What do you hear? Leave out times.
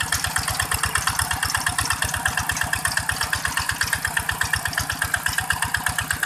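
Single-cylinder diesel engine of a two-wheel hand tractor running steadily with a rapid, even chugging beat while its cage wheels pull through a flooded rice paddy.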